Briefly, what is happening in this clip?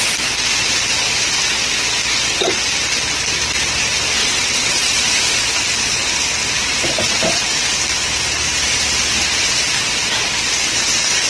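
Chicken, crab sticks and garlic sizzling steadily on a round samgyupsal grill pan, with a few light clicks of chopsticks against the pan.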